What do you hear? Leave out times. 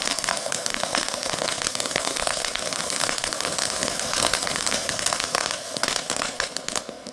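A Kimbolton 150 mm giant fountain cone with a crackling fern effect, burning as a steady hiss packed with rapid, sharp crackles.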